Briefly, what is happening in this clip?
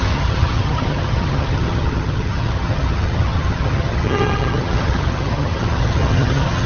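City street traffic.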